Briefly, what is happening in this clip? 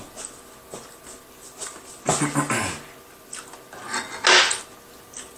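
Chewing and biting into crunchy fried chicken: scattered crunches and wet mouth clicks.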